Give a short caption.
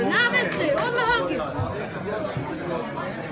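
Several people talking at once in a large room, overlapping chatter with some high-pitched voices.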